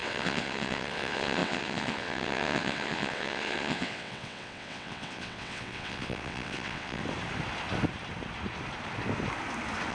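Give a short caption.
ChS7 electric locomotive and its passenger coaches passing at speed: a heavy rumble as the locomotive goes by.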